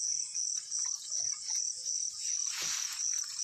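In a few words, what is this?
cricket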